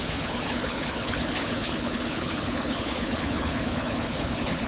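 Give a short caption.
A compact enclosed-cab street sweeper running.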